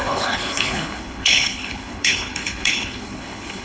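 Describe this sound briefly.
Forks clicking and scraping against plates during a meal, with four or five sharp clicks spread through.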